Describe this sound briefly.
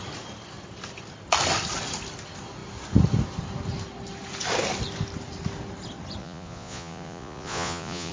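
Floodwater sloshing and splashing in several short swishes.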